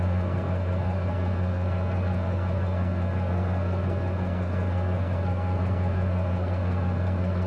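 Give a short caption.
Diesel engine of a Class A truck tractor idling with a steady, unchanging low hum.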